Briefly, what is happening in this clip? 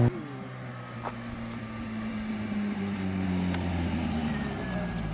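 Small classic rally cars driven hard up a hill one after another, their petrol engines revving and falling back through gear changes, the engine note rising and dropping again and again.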